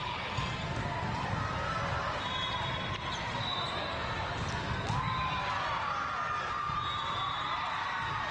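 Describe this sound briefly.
Volleyball match play in a large, echoing hall: balls being hit and bounced, players calling out and spectators cheering, with other courts' games going on around.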